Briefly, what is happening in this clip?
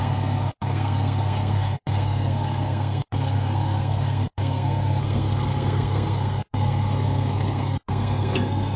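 Silage baler's motor-driven hydraulic power unit running steadily, with a strong low hum and a fainter higher whine.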